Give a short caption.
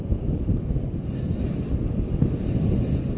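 Wind buffeting the microphone of a paraglider pilot's camera in flight: a loud, steady low rumble of rushing air that swells and dips unevenly.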